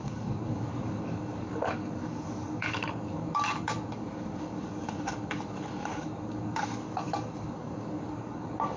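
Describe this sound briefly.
Scattered light clicks, clinks and knocks of kitchen containers and a measuring spoon being handled and set down on a counter while baking soda is measured out.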